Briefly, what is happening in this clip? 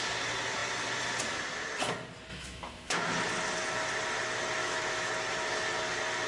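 DoAll Romi 13-5 engine lathe running with its chuck spinning, a steady hum and whine of the spindle drive and headstock gearing.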